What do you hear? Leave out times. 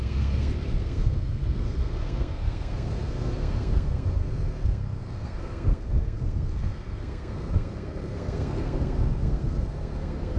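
Steady low rumble of inline skate wheels rolling over rough concrete, mixed with wind buffeting the microphone at skating speed.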